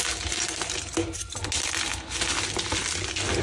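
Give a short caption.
Dyed gym chalk being crushed and crumbled in the hands: dry crunches and crackles at irregular intervals as the chunks break and fall back onto the chalk pile.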